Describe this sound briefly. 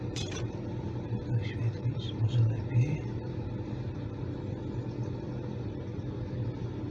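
Eco-pea coal boiler with an auger-fed burner running, a steady low mechanical hum.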